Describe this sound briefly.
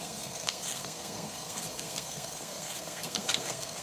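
Small Stuart oscillating steam engine running on live steam.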